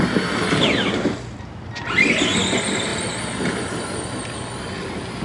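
RC car's motor whining as it is driven: the pitch falls as it slows about a second in, then rises sharply as it accelerates again at about two seconds, and keeps running steadily after that.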